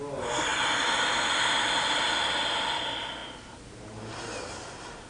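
A person's long, audible breath lasting about three seconds, then a softer, shorter breath, held in a deep yoga stretch.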